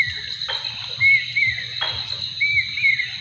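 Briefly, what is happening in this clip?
Water splashing and dripping as a wet nylon cast net is hauled up out of a river, in irregular splashes.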